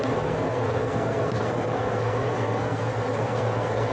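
Steady low mechanical hum, with a couple of light clicks from a metal spoon scraping coconut milk out of a plastic bowl into the pot.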